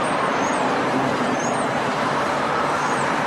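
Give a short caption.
Ambulance siren in a slow wail, faint and still some way off, rising and falling over the steady noise of passing road traffic.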